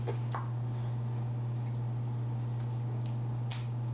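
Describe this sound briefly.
Snow crab legs and lobster tails being cracked and picked apart with gloved hands.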